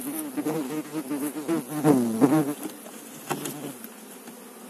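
Honeybees buzzing around an opened hive, the hum wavering and dipping in pitch as bees fly past. The buzzing fades about four seconds in, leaving a few faint clicks.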